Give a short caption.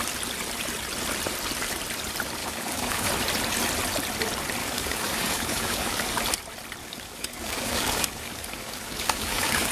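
Small stream running over a little cascade.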